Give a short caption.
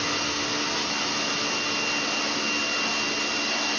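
Kärcher electric pressure washer switching on and running steadily, its motor whine over the hiss of the high-pressure water jet spraying onto a motorcycle.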